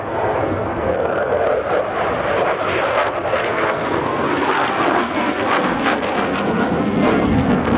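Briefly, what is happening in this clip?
Single-engine KAI T-50B Golden Eagle jet, its F404 turbofan giving a loud, continuous rush and rumble as it flies its display.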